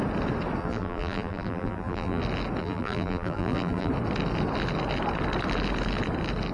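Wind rushing over a bicycle-mounted camera's microphone while riding, with scattered faint ticks and a thin steady high tone.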